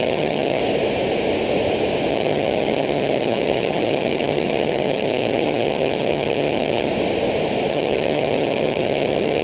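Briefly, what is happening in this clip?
Whitewater river rapids rushing steadily: a constant, even noise of churning water.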